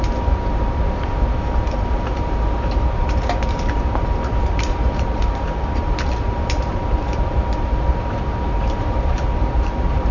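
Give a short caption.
A person chewing a bite of a chicken Big Mac with a crispy breaded patty: faint, irregular mouth clicks and crunches. Under them runs a steady low background hum with a thin high tone.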